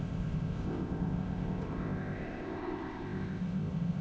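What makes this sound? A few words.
car engine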